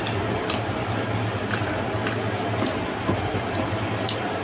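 Fingers mixing rice and curry on a plate by hand, with soft squishing and scattered sharp little clicks, over a steady low background hum.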